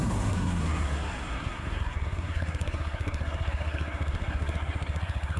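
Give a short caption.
2008 Ural Tourist's carburetted 750 cc boxer-twin engine, running on its factory jets. It is revved a few times.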